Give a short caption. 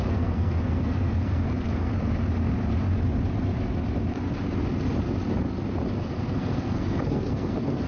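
Diesel engine of an Ena Transport coach running steadily at speed, with road noise, heard from inside the driver's cab.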